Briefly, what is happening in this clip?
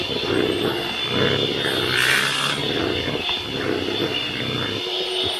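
Electric hand mixer running, its beaters whisking cake batter in a plastic bowl.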